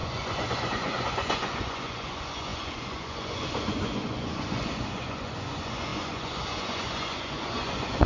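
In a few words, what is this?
freight train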